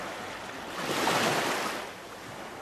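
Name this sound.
water waves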